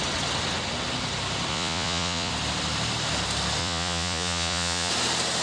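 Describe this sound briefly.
A procession of tractors driving past one after another, engines running.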